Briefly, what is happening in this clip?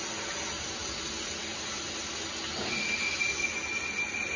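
CNC lathe cutting a metal part under flood coolant: steady machine running noise and coolant spray hiss.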